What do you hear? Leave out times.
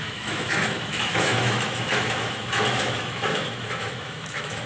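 Steady low rumble of background noise.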